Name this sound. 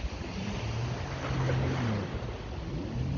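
jet ski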